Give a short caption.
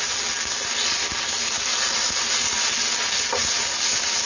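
Marinated boneless chicken pieces sizzling steadily in oil in a pan while a wooden spatula stirs and turns them, with occasional light taps and scrapes against the pan.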